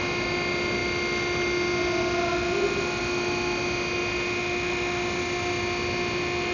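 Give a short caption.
Tire-removal machine for foam-filled tires running steadily.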